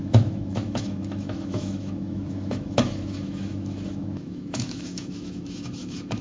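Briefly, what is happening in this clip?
Dough pieces being set down on a parchment-lined metal baking tray: soft rustling of the baking paper and plastic gloves, with a few sharp knocks on the tray.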